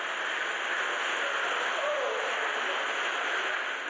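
A steady, even rushing noise, with a brief faint pitched sound about two seconds in.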